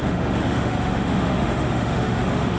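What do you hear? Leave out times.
Diesel engine of a rail track motor car running steadily with a low engine hum as the car moves slowly along the track.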